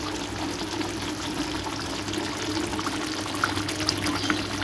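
Tomato sauce with sardines and potatoes simmering in a frying pan: a steady soft bubbling with a few small pops, over a faint steady hum.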